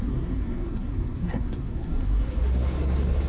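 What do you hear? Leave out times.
Steady engine and road rumble of a car heard from inside the cabin while driving.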